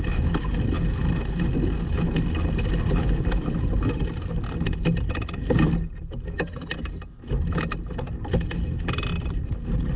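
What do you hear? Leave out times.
Pedal go-kart rolling over rough, dry grass: a steady, noisy rattle and rumble of its wheels and frame, picked up by a camera mounted on the kart.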